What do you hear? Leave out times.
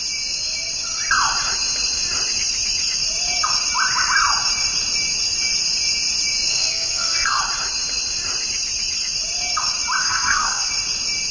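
Steady high chirring of an insect chorus.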